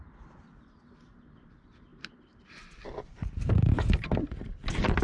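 Handling noise from the camera being picked up and moved by hand: a single sharp click about two seconds in, then irregular rustling, knocking and thumps on the microphone.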